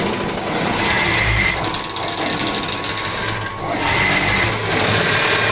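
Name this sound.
sewing machine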